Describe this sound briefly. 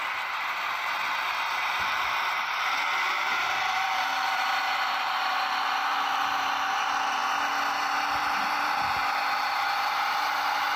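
Model Deltic diesel locomotive running slowly along the layout track, a steady mechanical whirring and clattering from its motor, gears and wheels.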